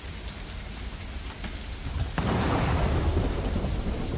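Steady rain falling, with scattered drops tapping on nearby surfaces. About halfway through, a thunderclap breaks suddenly and rolls on as a loud rumble.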